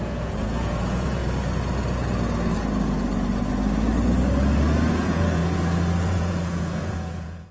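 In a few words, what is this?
tractor engine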